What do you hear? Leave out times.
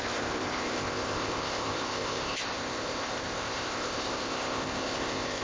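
Crane-manipulator tow truck's diesel engine running steadily.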